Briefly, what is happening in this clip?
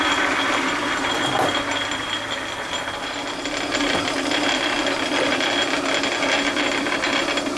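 Metal lathe running with its three-jaw chuck spinning.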